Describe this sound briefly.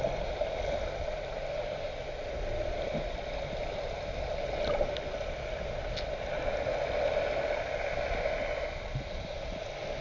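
Muffled underwater sound through a camera's waterproof housing.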